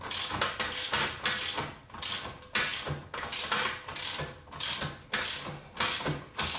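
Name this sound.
socket wrench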